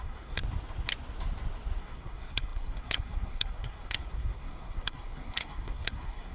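Computer mouse clicking: about ten short, sharp clicks at irregular intervals, as tabs in a settings dialog are selected one after another, over a steady low rumble of background noise.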